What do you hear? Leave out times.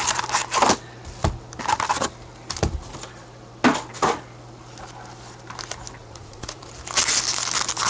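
Trading card packaging being handled by gloved hands: plastic wrap crinkling and rustling in several bursts, with cardboard taps and clicks in between, over a steady low electrical hum.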